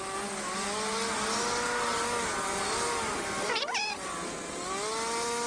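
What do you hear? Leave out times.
Motorcycle engine running on the move, its pitch climbing as it accelerates and dropping back again, several times over, as the gears change or the throttle rolls off.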